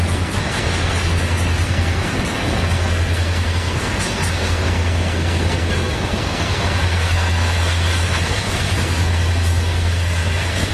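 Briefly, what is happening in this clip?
Diesel freight train led by EMD SD40-2 locomotives.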